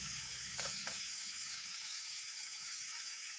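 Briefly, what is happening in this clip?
Bacon sizzling in a metal mess tin over a gas canister stove: a steady high hiss that slowly grows quieter.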